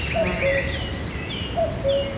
[Hi-MD-recorder Sony MZ-NH900, Beyerdynamic MCE 82]